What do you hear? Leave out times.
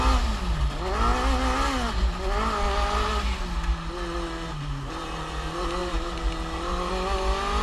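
Formula Student race car's engine heard onboard.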